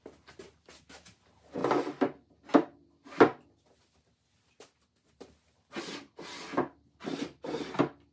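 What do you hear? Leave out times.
Wooden cabinet drawers slid in and out and fitted by hand.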